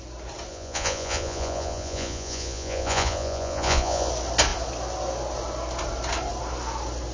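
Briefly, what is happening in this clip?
Scattered knocks and clinks of a glass pot lid and a cooking utensil against pans on a stovetop.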